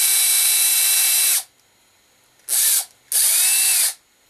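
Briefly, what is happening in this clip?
Cordless drill drilling out the filament hole in a 3D-printed PLA part.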